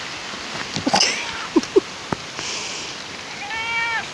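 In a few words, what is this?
cat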